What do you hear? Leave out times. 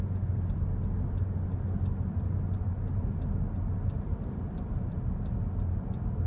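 Steady low rumble of a car's engine and tyres heard inside the cabin while driving on a highway.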